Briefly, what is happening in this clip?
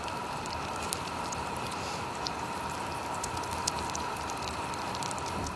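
Meat frying in hot oil in a pan on a propane camp stove.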